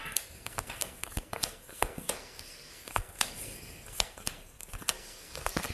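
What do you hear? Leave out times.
A deck of tarot cards being shuffled by hand.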